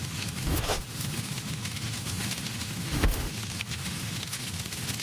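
Campfire crackling: a dense, steady patter of small pops over a low rumble, with two louder deep thuds about a second and about three seconds in.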